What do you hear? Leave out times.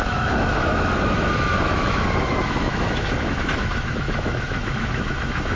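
1982 Yamaha XS400 Maxim's air-cooled parallel-twin engine running at a steady road speed over loud wind rush.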